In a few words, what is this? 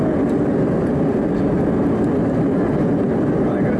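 jet airliner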